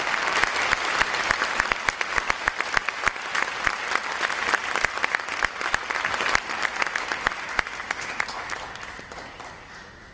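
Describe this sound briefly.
Audience applauding, a dense steady patter of many hands clapping.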